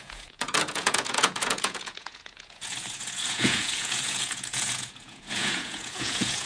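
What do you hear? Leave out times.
Loose dried corn kernels shifting and spilling: a dense crackle of many small clicks that comes in uneven waves.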